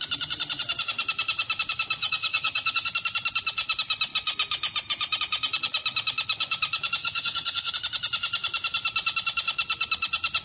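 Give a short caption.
Oriental dollarbird (tengkek buto) giving a long, unbroken cackling chatter: a harsh call of very rapid pulses that wavers slightly in pitch.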